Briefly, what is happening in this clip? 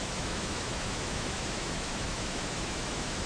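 Loud, steady, unchanging hiss spread evenly from deep to high pitches, with no other sound breaking through.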